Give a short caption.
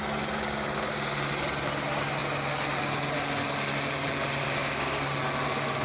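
Helicopter flying low overhead.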